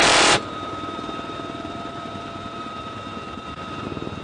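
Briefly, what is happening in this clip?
UH-1Y Venom helicopter heard from inside the cabin: a steady turbine whine over the rotor and airframe rumble.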